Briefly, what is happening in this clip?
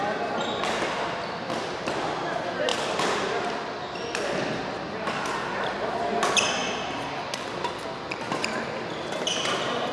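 Badminton doubles play: sharp racket strikes on the shuttlecock and players' footfalls on the court, scattered throughout, with indistinct voices in the hall.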